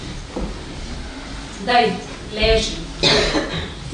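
A voice in a few short, soft phrases, with a brief sharp noise about three seconds in, the loudest moment.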